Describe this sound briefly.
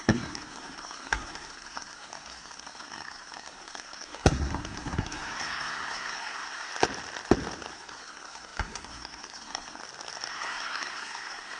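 Fireworks display: aerial shells bursting with sharp bangs at uneven intervals.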